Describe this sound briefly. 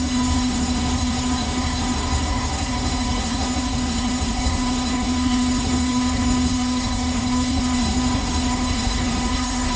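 Steady electrical hum with a faint hiss, unchanging throughout. The soundtrack of a silent newsreel holds no sound of the boats or the sea.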